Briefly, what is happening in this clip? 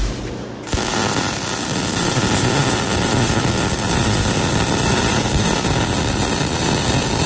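Power ratchet running a bolt, in three long runs with two short pauses between them. Each restart opens with a sharp click.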